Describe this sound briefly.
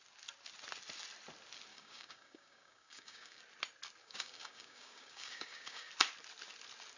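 Plastic bubble wrap crinkling and crackling as a utility knife saws through the packing tape on it.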